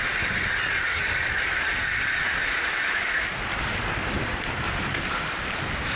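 River in flood, its swollen water rushing past in a steady hiss, with wind buffeting the microphone in uneven low rumbles.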